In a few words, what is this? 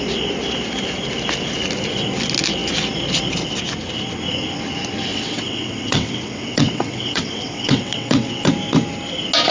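knife chopping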